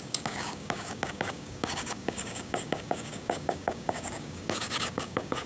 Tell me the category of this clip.
Sound effects > Human sounds and actions